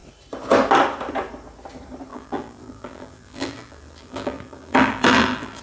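Small clicks, taps and rustles of hands handling wires and plastic connectors inside an RO water purifier's cabinet, with two sharper knocks about five seconds in.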